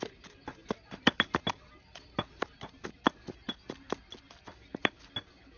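Stone pestle pounding minced fish and green herb paste in a stone mortar: a run of sharp, irregular knocks, a few a second, stopping about five and a half seconds in.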